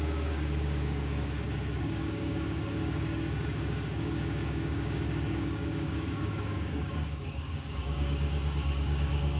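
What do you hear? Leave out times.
1973 Ford Bronco engine running on its newly fitted Holley Sniper 2 throttle-body fuel injection at a fast idle, the engine speed shifting and dipping a few times. It is idling higher than expected, around 1,700 rpm instead of 1,200, which the owner suspects is a vacuum leak or wrong timing.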